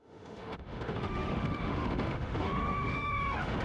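Wind rushing over the microphone in freefall, building over the first second, with two long, high, held yells from a person, each lasting about a second.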